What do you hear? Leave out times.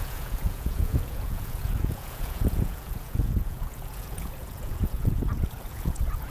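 Strong wind buffeting the microphone in gusty, rumbling swells, with small lake waves lapping at the shore underneath.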